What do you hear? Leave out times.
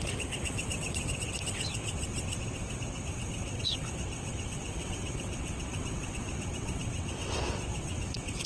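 Crickets trilling steadily in rapid pulses at two pitches, with a few brief clicks.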